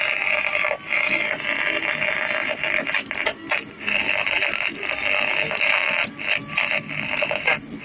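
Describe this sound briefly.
Olimpik 402 pocket transistor radio playing through its small speaker.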